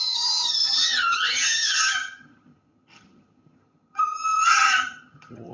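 A baby's long, very high-pitched, wavering squeal lasting nearly three seconds, then a second, shorter squeal that rises in pitch about four seconds in.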